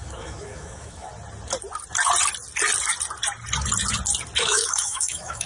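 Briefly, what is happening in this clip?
Liquid pottery glaze sloshing and splashing in a bucket as a bisque-fired mug held in dipping tongs is plunged in and lifted out.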